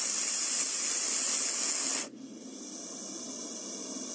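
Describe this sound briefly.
Snake hissing.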